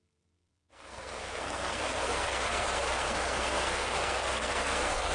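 Running water: a steady rushing hiss with a low rumble, fading in from silence about a second in.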